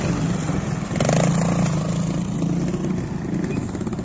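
Trials motorcycle engine revving as the bike climbs over rock steps, with a louder burst of throttle about a second in.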